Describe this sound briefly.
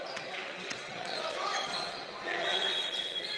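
Volleyball game in a large gym that echoes: players and spectators talk and shout throughout. Sharp thuds of the ball being hit are scattered through it, along with short high squeaks of sneakers on the hardwood floor.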